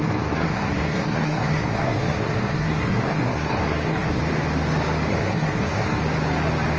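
Diesel locomotive engine running with a steady low hum as the locomotive moves slowly along the track.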